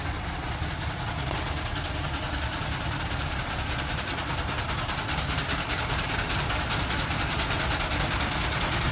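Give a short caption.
Heavy vehicle engines running on a road.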